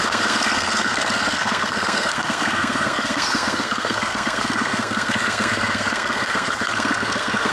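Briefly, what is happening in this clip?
Off-road dirt bike engine running steadily as the bike rides down a rocky trail, with occasional short knocks over the stones.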